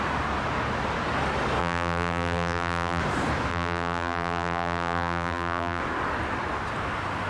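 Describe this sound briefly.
Distant jet airliner engines at takeoff power during the takeoff roll: a steady, even roar.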